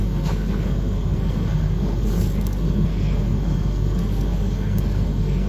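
Steady low background rumble and hum, even throughout.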